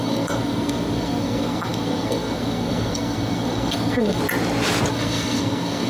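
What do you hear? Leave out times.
Scattered small clicks and taps over a steady low hum.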